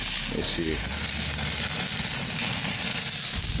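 Beef roast sizzling on the mesh grate over an open wood fire, with a steady hiss as fat drips into the flaring flames.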